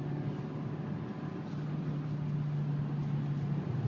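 Fiat Panda 100HP's 1.4-litre four-cylinder petrol engine heard from inside the cabin as the car is driven hard, holding a steady high engine note that falls briefly near the end.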